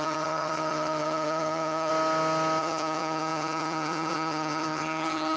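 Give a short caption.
CNC 6040 router's spindle milling aluminium.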